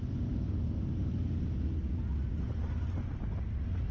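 Harley-Davidson touring motorcycles' V-twin engines running steadily at low speed, a loud, low, even engine sound close to the rider's own bike.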